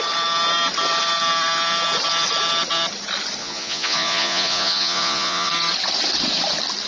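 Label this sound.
fish stunner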